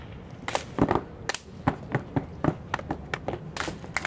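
Stepping: the performers' hand claps, body slaps and foot stomps on pavement in a fast, syncopated rhythm of sharp strikes, about three a second, some falling in quick pairs.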